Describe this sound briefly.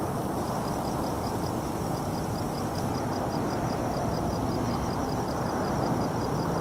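Crickets chirping in a fast, even pulse over a faint steady hiss.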